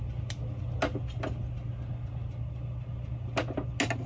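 A few light clicks and knocks from small objects being handled, the sharpest about four seconds in, over a steady low hum.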